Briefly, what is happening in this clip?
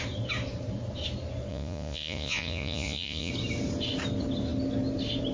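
Red-bellied woodpecker calling.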